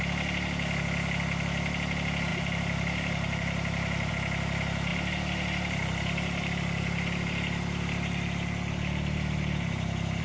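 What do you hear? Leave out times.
GroundHog KH20D mini excavator's engine running steadily while the boom and bucket are worked, its note dipping briefly now and then.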